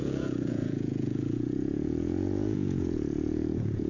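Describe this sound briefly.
Apollo RFZ 125cc pit bike's single-cylinder four-stroke engine running under way, its pitch repeatedly rising and falling as the throttle is opened and closed. Scattered clatter and scraping come from the bike going over the rough trail.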